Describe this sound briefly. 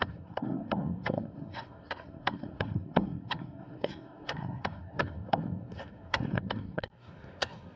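Stone pestle pounding fresh mint leaves in a stone mortar.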